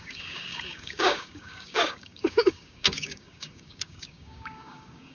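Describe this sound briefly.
A few short splashes of water around a small canoe.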